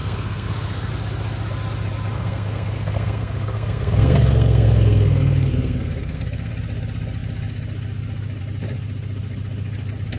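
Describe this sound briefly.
A 1994 Chevrolet S10 Blazer's 4.3-litre V6, running on a newly replaced CPI spider injector, idles steadily through dual Cherry Bomb mufflers.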